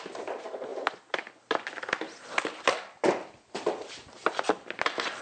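Hockey stick and pucks on a plastic shooting pad: a series of sharp clacks and knocks as pucks are pulled onto the blade and fired as wrist shots at a canvas shooting target.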